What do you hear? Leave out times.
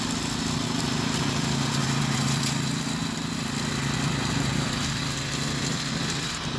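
Cub Cadet CC30H rear-engine riding mower running steadily while it mows and bags fallen leaves.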